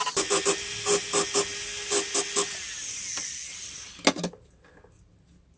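Micromotor rotary handpiece running with a burr against a silver part: a steady motor hum under rapid scratchy grinding as it textures the metal. It fades out about four seconds in, followed by one sharp knock.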